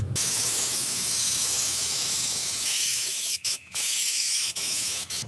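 Compressed-air spray gun spraying paint onto a car's rocker panel: a steady loud hiss of air and atomised paint, with a short break just before the middle, stopping about two-thirds of the way through. A brief knock is heard at the very start.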